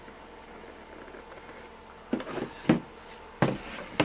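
Three sharp clacks in the second half from the plastic half-pipe compass and its pencil being handled against the hard tray, over a low steady hum.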